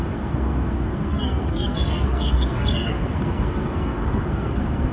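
A small bird chirping a quick run of high, falling notes for about two seconds, starting about a second in, over a steady low rumble.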